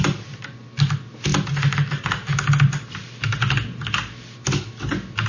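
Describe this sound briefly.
Typing on a computer keyboard.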